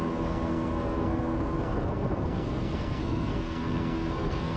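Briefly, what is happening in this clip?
Outboard motor of a small river boat running steadily under way, over a rush of water and wind noise.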